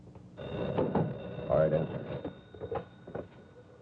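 A telephone bell ringing indoors, with a brief voice-like sound in among the ringing.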